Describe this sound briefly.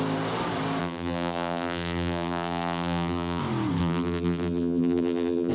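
Mega mud truck engines running loud at full throttle, their pitch climbing and dropping over and over as the drivers get on and off the throttle through the mud pits.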